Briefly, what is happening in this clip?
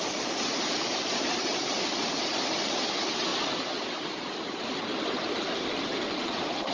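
Shallow stream water rushing steadily over rock.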